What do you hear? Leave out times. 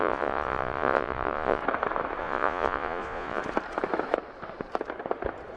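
Aerial fireworks.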